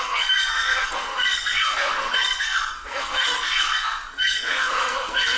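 Plain chachalaca calling, its phrases repeated about once a second.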